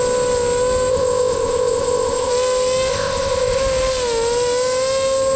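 Eachine 250 FPV racing quadcopter's brushless motors and propellers whining steadily, heard through its onboard camera. The pitch rises and then dips briefly around the middle as the quad banks, with a thin, steady high tone above the whine.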